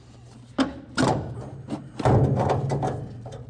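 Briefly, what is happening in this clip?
Metal wiper transmission linkage being twisted and worked out of the cowl opening by hand, clunking and knocking irregularly against the body and motor mount. A low steady hum runs underneath.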